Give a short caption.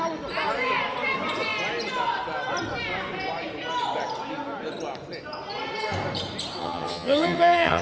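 Basketball bouncing on a hardwood gym floor during live play, with sharp sneaker squeaks as players cut and stop, echoing in a large hall. Players' voices call out over it.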